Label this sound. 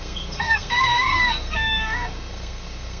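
rooster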